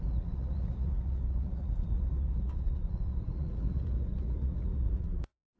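Steady low rumble inside a car driving along a dirt track: engine and tyre noise. It cuts off abruptly about five and a half seconds in.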